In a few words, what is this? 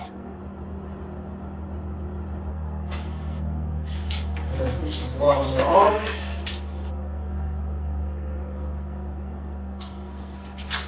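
tool handling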